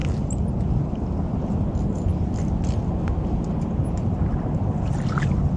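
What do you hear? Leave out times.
Outdoor ambience on lake ice.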